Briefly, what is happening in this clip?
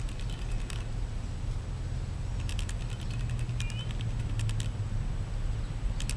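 Cat crunching dry kibble from a food bowl: three spells of quick clicking, over a steady low rumble.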